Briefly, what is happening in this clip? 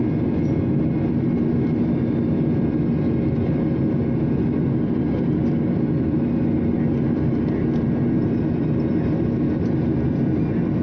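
Jet airliner's engines and rushing air heard inside the cabin while climbing out after take-off: a steady, loud drone with a low hum running through it.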